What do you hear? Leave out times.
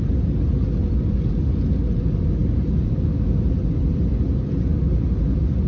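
Steady low rumble of an Airbus A320 airliner's cabin in flight: engine and airflow noise heard from inside, with a faint steady hum running under it.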